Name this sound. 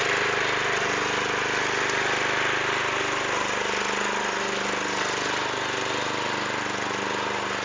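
lawn mower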